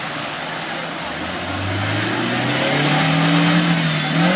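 Suzuki Jimny engine revving under load as the SUV ploughs through a muddy water hole, with muddy water churning around it. The engine note climbs from about one and a half seconds in, holds high, then drops away near the end.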